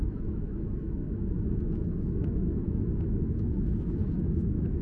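Cabin noise of a Boeing 737-800 rolling onto the runway with its CFM56 engines at low thrust: a steady deep rumble, with a few light clicks from the cabin now and then.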